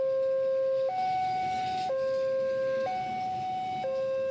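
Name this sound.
level crossing alarm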